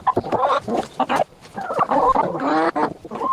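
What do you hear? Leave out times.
A flock of hens clucking while feeding from a hanging bucket, with many quick sharp taps of beaks pecking at the feed and louder drawn-out calls a few times.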